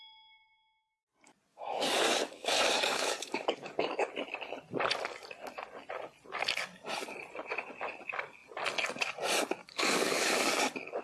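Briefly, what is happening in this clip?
Two quick clicks.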